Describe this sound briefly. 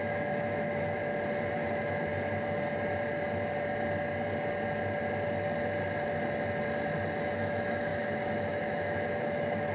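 Surface grinder running steadily.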